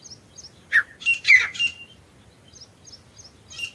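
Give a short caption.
Grey francolins calling.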